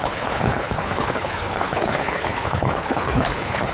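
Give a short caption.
Steady rain falling, with many separate drops heard striking close by.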